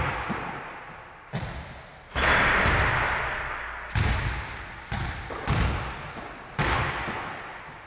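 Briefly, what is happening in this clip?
A basketball bouncing and striking hard surfaces in an echoing gym with a wooden floor.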